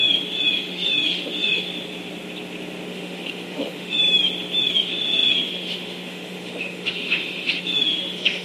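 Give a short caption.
Red-bellied woodpecker calling.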